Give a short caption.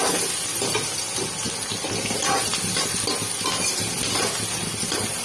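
Chopped onion sizzling in hot oil in an aluminium kadai, being fried down toward brown, while a metal spatula stirs it, scraping and tapping against the pan many times.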